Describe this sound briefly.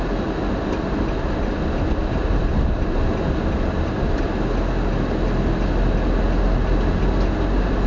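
Road and engine noise heard inside a moving car's cabin: a steady low rumble of tyres and engine.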